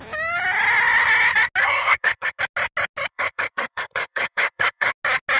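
Female red junglefowl calling: a drawn-out call that rises in pitch, then a fast run of about twenty short clucks, roughly five a second, that breaks off suddenly. It is a hen call that draws cock junglefowl to it and can set them crowing.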